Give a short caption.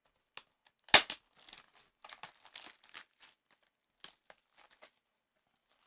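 Plastic shrink wrap being slit and torn off a cardboard trading-card box, crinkling in irregular bursts.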